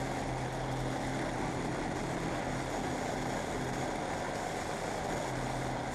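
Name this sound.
spray gun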